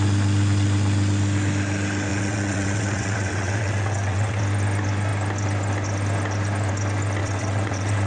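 Electric atta chakki (stone flour mill) running steadily while grinding rice into flour: a loud, constant low hum from its electric motor with a hissing grinding noise over it. About three and a half seconds in, a rapid high fluttering rasp joins the hum.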